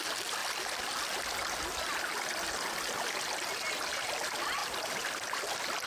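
River water flowing steadily around rocks, a continuous rushing hiss.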